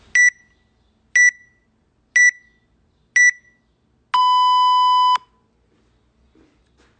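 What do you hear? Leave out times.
Workout timer's start countdown.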